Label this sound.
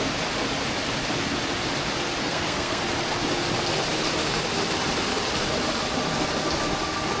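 waterfall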